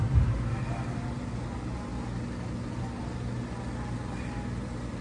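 Steady low mechanical hum, like a motor running continuously in the background, with no distinct knocks or clanks.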